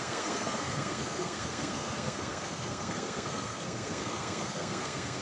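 Steady rush of water flowing in a stone-lined channel, an even noise with no breaks.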